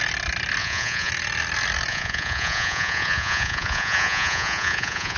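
Manual Carefree RV awning unrolling as it is pulled out by its strap: a steady mechanical rushing and whirring from the spring-loaded roller and the sliding arms. It cuts off suddenly near the end.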